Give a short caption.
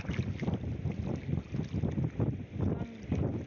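Strong wind buffeting the microphone: a loud low rumble that swells and dips in gusts.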